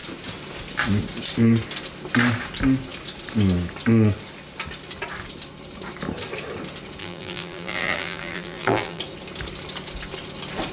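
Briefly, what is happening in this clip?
Chicken frying in the hot oil of a T-fal FR8000 deep fryer: a steady sizzle with many small crackles and pops.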